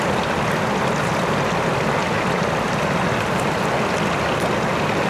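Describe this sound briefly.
Steady rushing of a stream flowing nearby, with a few faint clicks scattered through it.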